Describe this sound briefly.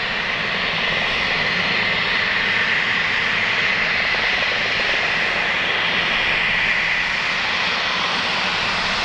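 Cessna 560 Citation Encore's twin Pratt & Whitney Canada PW535 turbofans whining at taxi power as the jet rolls along the taxiway.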